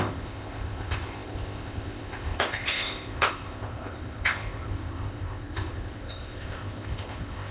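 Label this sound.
cooking pot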